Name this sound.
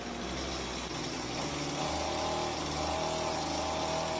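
toy chainsaw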